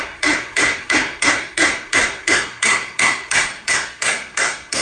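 A hammer tapping a CV joint's tripod bearing assembly off the splined axle shaft: a steady run of about fifteen blows, roughly three a second, each dying away quickly.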